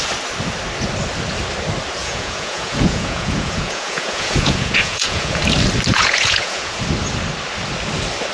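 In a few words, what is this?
fish splash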